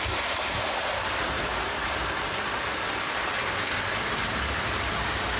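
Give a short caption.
Lionel O gauge toy trains running on three-rail tinplate track: a steady rolling rumble and hiss of metal wheels on the rails and the electric motors.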